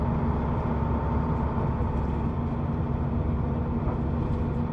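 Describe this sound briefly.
Leyland Atlantean double-decker bus's rear-mounted Leyland 680 diesel engine running under way, heard from the back seat just ahead of the engine bay.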